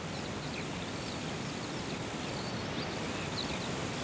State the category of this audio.
Soundscapes > Nature